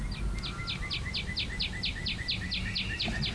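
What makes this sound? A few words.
bird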